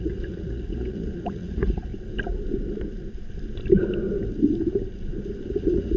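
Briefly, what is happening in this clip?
Muffled underwater noise picked up by a camera submerged in open water.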